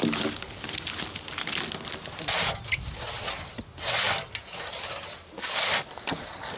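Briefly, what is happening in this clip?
Dry deadfall wood being handled and worked: a run of sharp knocks and cracks of logs and branches.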